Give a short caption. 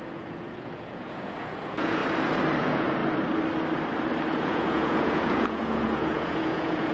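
Street sound with a motor vehicle engine running steadily under a constant hum.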